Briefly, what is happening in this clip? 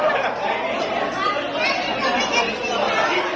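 Many people chatting at once in a large hall, overlapping voices with no single clear speaker.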